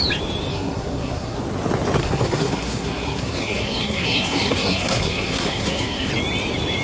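Caracara chicks calling from the nest: a rapid string of thin, high chirps that starts about three and a half seconds in and keeps going, over a faint steady hiss.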